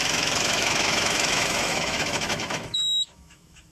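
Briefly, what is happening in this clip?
Farm tractor's diesel engine running just after starting.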